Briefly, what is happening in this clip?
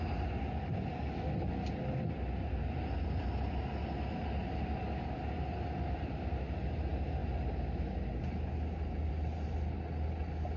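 Car driving in slow city traffic on a wet road: a steady low rumble of engine and tyres.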